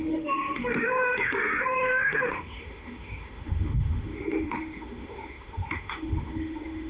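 Sharp clicks of the keypad buttons on a Premium HD 8900 satellite finder meter, pressed about nine times as the menus are stepped through. There is a low thump about three and a half seconds in, and a wavering call is heard in the background from about a half to two and a half seconds in.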